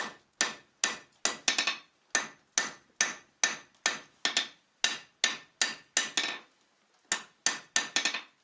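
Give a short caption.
Hand hammer striking a red-hot 1084 carbon-steel knife blank on an anvil while setting down the ricasso.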